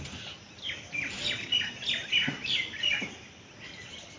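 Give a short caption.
Small birds chirping, faint.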